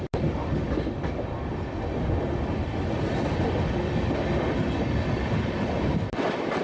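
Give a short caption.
Passenger train coach running along the track, its wheels clicking and clattering irregularly over the rails under a steady rushing noise.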